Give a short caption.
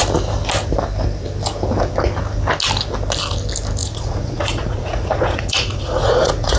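Close-up mouth sounds of a person eating mutton dum biryani by hand: wet chewing and lip smacking with frequent crunchy bites, a string of sharp clicks throughout.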